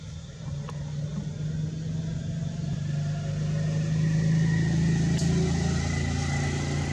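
A motor vehicle's engine running with a steady low hum, growing louder over about four seconds and easing slightly near the end.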